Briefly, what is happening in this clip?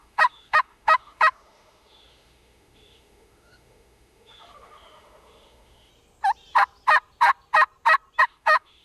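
Wild turkeys calling before dawn.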